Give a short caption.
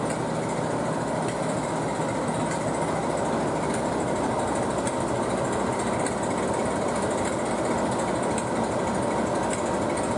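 Class 37 diesel locomotive's English Electric V12 engine running steadily with a low hum as the locomotive and test coach move slowly past.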